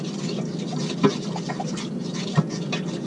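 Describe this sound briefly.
A spoon stirring sugar into coconut milk in a stainless steel saucepan, scraping and clicking against the pan at irregular intervals until the sugar dissolves. A steady low hum runs underneath.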